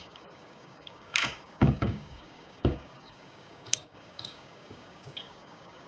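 A few dull knocks and thumps about two and three seconds in, then a sharp computer-mouse click about four seconds in and a few faint clicks.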